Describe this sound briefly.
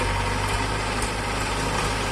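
Diesel engines of a farm tractor and a JCB backhoe loader running at a steady idle, a low even hum.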